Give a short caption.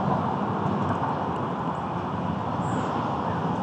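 Steady background noise of distant road traffic, even and unbroken.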